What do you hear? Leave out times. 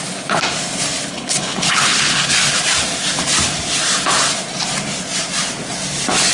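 Hands working a rye sourdough dough on a floured countertop.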